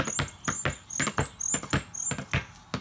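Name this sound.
ball and racket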